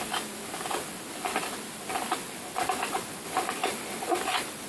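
Stack of Match Attax trading cards being flicked through one by one in the hand: a faint run of soft, irregular card-on-card clicks and flicks that come quicker and a little louder in the second half.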